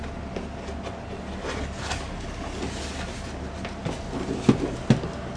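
Cardboard toy packaging being handled: soft rustling and scraping as the inner box lid is lifted over a foam tray, with two short knocks close together near the end.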